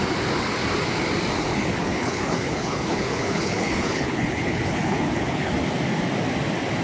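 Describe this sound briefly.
Ocean surf and wind: a steady wash of noise.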